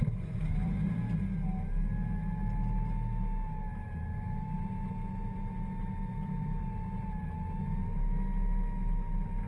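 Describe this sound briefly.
Toyota 1JZ straight-six engine of a Ford Escort hillclimb car idling, heard from inside the cabin, with a steady low rumble.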